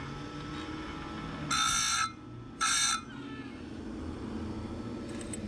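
Electric bench chain grinder running steadily, its abrasive wheel grinding a saw-chain tooth twice, each grind about half a second long and about a second apart. A few faint clicks come near the end.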